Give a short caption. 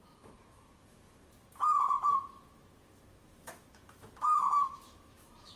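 Zebra dove (perkutut) cooing.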